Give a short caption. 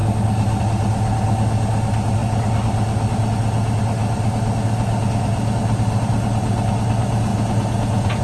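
Hotpoint WMFUG 942 washing machine spinning its drum at a steady speed during an intermediate spin: an even motor hum.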